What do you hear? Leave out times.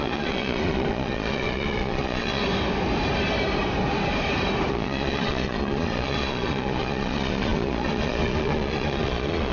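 Freight train cars rolling past at close range: a steady loud rumble of steel wheels on the rails, with repeated clickety-clack as the wheels cross rail joints.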